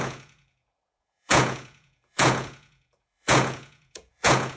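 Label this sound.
pistol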